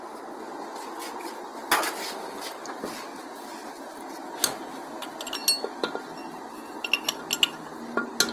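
Small steel valve-train parts of a diesel cylinder head clinking and tapping against the head as they are handled: sharp, ringing metallic clinks, a few at first and then in quick clusters through the second half, over a steady hiss.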